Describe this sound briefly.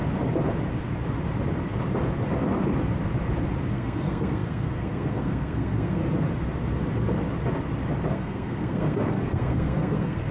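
Running noise inside a JR West 227 series electric train's motor car (KuMoHa 227) while it is under way. There is a steady low rumble of wheels on rail, with scattered louder thumps from the wheels.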